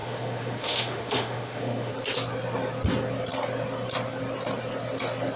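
Scattered clicks of a computer mouse and keyboard, about one or two a second, over a faint steady hum. The sharpest click, a little past two and a half seconds in, has a low thump to it.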